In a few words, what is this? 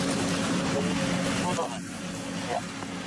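machine hum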